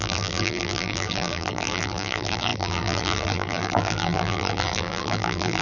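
Whisking a wet batter of curd, powdered sugar and melted butter in a bowl: steady wet squelching with light clicks of the whisk against the bowl, and one sharper clink about three and a half seconds in.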